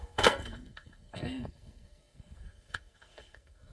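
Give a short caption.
Occasional knocks and clinks of metal cookware (pots, a tray and a griddle lid) being handled.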